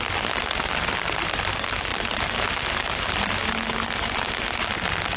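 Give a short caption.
Steady rain falling on a wet concrete enclosure, with a steady hum in the background that breaks off and returns several times.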